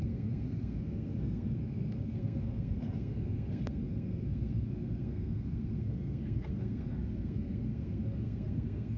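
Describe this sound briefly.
Airliner cabin noise on the approach to landing: a steady low rumble of the jet engines and the airflow past the fuselage, heard from inside the cabin.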